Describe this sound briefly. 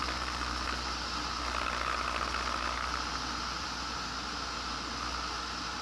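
Light aircraft's engine and propeller running steadily with wind rush, heard from the cockpit.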